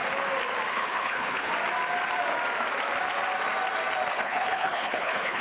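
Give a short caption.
Audience applauding steadily, with a few drawn-out cheers rising and falling over the clapping.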